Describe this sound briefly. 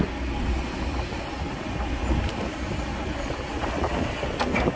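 Heavy diesel machinery running steadily with a deep rumble.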